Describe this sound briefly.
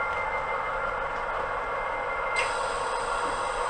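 Sound decoder in an N gauge model diesel multiple unit playing its engine sound through the model's tiny speaker: a steady, thin running noise.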